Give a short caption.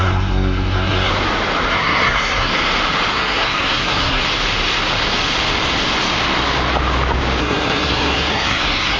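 Steam hissing steadily from an LMS Class 5 (Black Five) steam locomotive.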